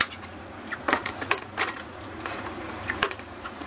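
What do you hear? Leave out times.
Eating rice and dried salted fish by hand from a plate.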